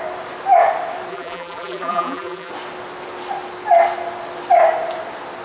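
A dog barking off in the distance, short barks coming in pairs about a second apart, over a faint steady hum.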